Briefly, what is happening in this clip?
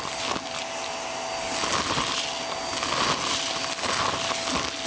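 Hart vacuum running with a steady motor whine while its wand sucks up small debris from carpet, the pieces crunching and rattling up the tube in a dense stream of clicks.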